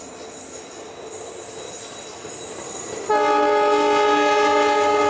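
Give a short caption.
Indian Railways WDP4D diesel locomotive's horn sounding in a series of loud blasts as the express approaches and runs through.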